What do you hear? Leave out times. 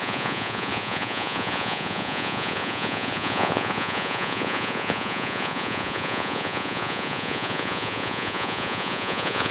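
Steady rain falling on open river water, an even hiss with no break.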